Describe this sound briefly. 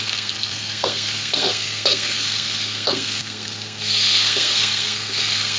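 Crab pieces and chopped vegetables sizzling loudly in a hot wok over a gas flame as they are stir-fried, with several sharp knocks of utensils against the wok.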